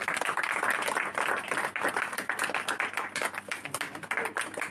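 Audience of students applauding: many hands clapping at once in a steady, dense patter.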